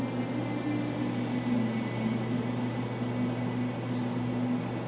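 A steady machine hum with a slightly wavering drone, like a fan motor running in the room.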